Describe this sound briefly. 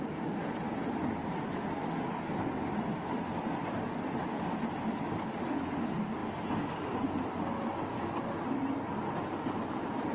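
4-foot spindle veneer peeling lathe running, turning a log on its spindle chucks against the peeling knife: a steady, loud machine noise with no pauses.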